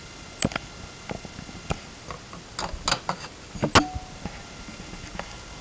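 Handling noise: a scattered series of light clicks and knocks, with one sharp, much louder knock about three and a half seconds in.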